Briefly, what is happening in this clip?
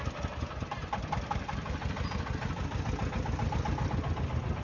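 Công nông farm truck's single-cylinder diesel engine running under load, a steady, fast, even chugging beat that swells and eases a little as the truck works.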